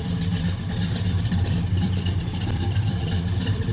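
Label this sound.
car engine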